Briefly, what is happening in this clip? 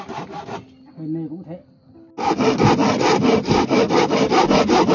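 Hand saw cutting through wood in quick, even strokes. A quieter run of sawing comes first.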